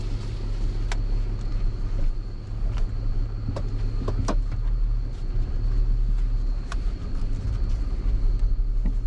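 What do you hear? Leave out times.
Tow truck engine running with a steady low rumble, heard from inside the cab, with a thin steady high tone over it and scattered clicks and knocks.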